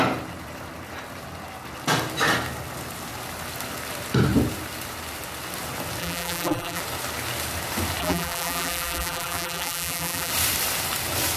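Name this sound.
frying food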